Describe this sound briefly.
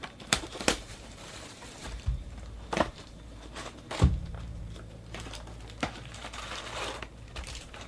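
Plastic shrink-wrap being torn off a 2018 Topps Chrome Baseball jumbo card box and crumpled, a run of sharp crackles and snaps, while the box is opened and its foil packs handled.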